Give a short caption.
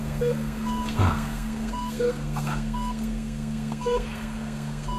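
Hospital bedside patient monitor beeping steadily.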